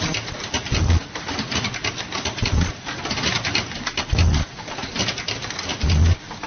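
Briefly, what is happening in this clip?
Automatic disposable face-mask making machine running: a continuous fast mechanical clatter, with recurring low thumps and short high-pitched tones that come and go.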